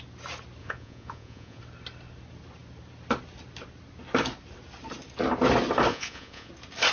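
Hands working jewelry wire around a twig: scattered small clicks and light metallic clinks, with a busier cluster of rustling and clinking a little past the middle and one more near the end.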